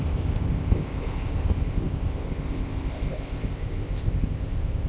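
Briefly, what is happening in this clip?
Wind buffeting the microphone as a steady low rumble, with passing road traffic.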